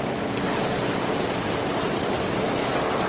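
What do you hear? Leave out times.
Motorboat engines running at speed with the rush of bow spray and wake, and wind buffeting the microphone.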